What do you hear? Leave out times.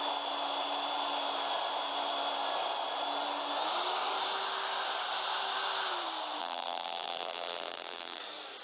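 A Vevor magnetic drill's motor spins up with a rising whine and runs while an annular cutter bores into steel.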